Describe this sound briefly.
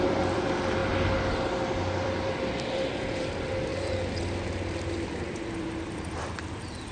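A motor vehicle passes close by.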